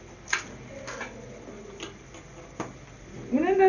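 Four sharp separate clicks spread over about three seconds, the first the loudest, as a spice grinder bottle is worked over a frying pan. A brief pitched, voice-like sound follows near the end and is the loudest thing.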